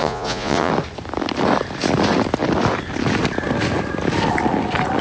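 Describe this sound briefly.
Footsteps crunching on a packed, snow-covered road: an irregular run of steps.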